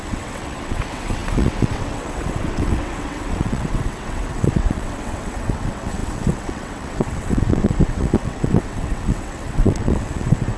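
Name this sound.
wind noise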